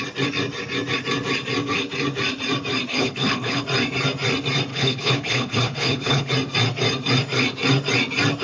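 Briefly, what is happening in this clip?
Whetstone on a guided-rod sharpening system scraping back and forth along the steel edge of a chef's knife in quick, even strokes.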